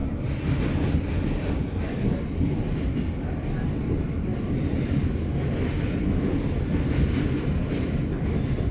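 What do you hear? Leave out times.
Inside a New York City subway car running between stations: a steady, loud low rumble of the train's wheels on the rails, with irregular clatter.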